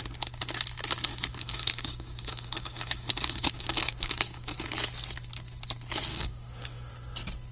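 Clear plastic wrap and plastic card top loaders crinkling and clicking as a stack of sleeved cards is unwrapped and handled: dense small crackles that thin out after about six seconds, over a steady low hum.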